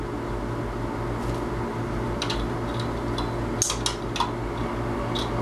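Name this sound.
capacitor leads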